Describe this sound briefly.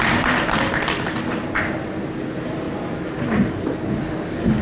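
Audience applause: a small crowd clapping.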